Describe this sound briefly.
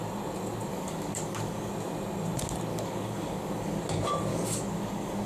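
Kitchenware being handled: a handful of separate knocks and clinks of a bottle and utensils set down and picked up.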